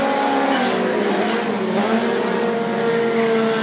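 Several four-cylinder mini stock race cars running hard together on a dirt oval: a steady engine drone whose pitch wavers a little as the cars pass.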